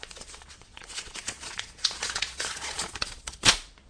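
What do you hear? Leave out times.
Paper rustling and crinkling in quick irregular crackles as an envelope is opened and the letter inside pulled out and unfolded.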